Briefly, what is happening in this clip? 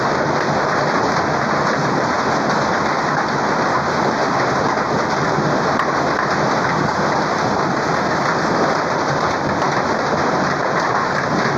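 Hailstorm: hailstones and heavy rain pelting the ground in a steady, dense hiss.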